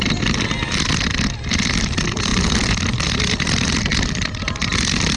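Wind buffeting the microphone of a camera on the move, over the rumble of tyres rolling on a paved path, with frequent small bumps.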